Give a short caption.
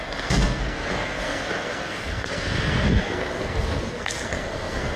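Ice skate blades scraping and carving on the rink, picked up by a helmet-mounted camera, with wind rushing over the microphone. A few sharp clacks cut through.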